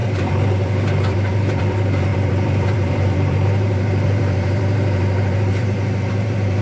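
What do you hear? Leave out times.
JCB backhoe loader's diesel engine running steadily while the backhoe digs and loads soil, with a few short knocks from the bucket and boom.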